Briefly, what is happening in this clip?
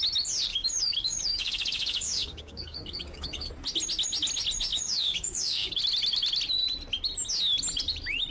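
European goldfinch singing loud and close.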